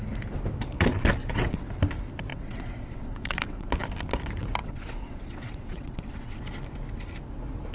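Scattered sharp clicks and knocks of handling in the workshop: one loud knock about a second in and a cluster of clicks around four seconds, over a faint steady low hum.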